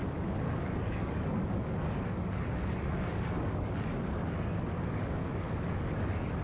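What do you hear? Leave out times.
John Deere 8430 tractor's six-cylinder diesel engine running steadily as the tractor drives along a road at speed.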